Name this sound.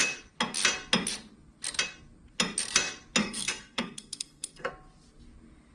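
ratchet wrench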